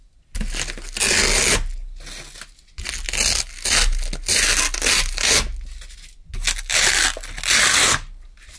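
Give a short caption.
Hook-and-loop (Velcro) fastener being peeled apart again and again as small Velcro-backed pieces are pulled off a board.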